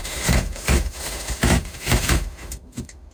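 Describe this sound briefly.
A run of about a dozen sharp, irregular snaps and knocks as small white pieces are pulled off the plastic trim around a camper's roof vent.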